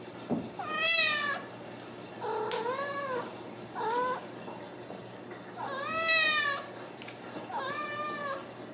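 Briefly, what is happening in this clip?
Ragdoll kitten meowing over and over.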